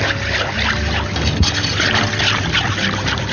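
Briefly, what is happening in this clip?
Wire whisk stirring a cold mix of milk, sugar and custard powder in a pot: continuous liquid swishing and sloshing as the powder is whisked in before heating.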